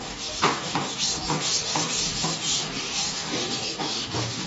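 A surface being wiped by hand with a wipe: repeated rubbing strokes, about two a second, with light knocks.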